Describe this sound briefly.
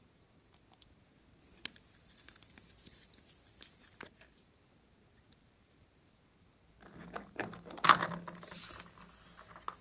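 Plastic containers and slime add-ins handled over a glass tray.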